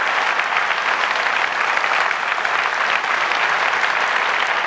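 Large keynote audience applauding and cheering, a steady dense clapping throughout.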